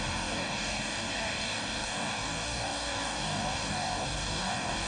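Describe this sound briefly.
Racing kart engine running at speed during hot laps on a dirt track, with wind noise on the helmet-camera microphone.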